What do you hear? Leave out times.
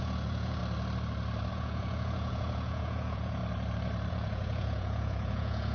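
Sonalika DI 47 RX tractor's diesel engine running steadily under load, driving a Shaktiman rotavator that churns the field soil.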